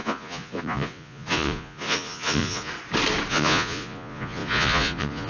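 Irregular knocks and clicks, with a low steady hum heard twice for a second or so.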